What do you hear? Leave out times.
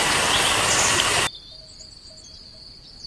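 Forest ambience: a steady hiss and insect drone with scattered short bird chirps.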